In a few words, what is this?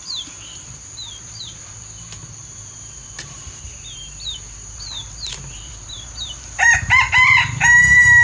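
rooster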